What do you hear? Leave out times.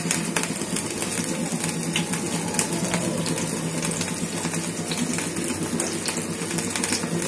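Marinated tilapia fish fingers sizzling in hot sesame oil in a flat pan.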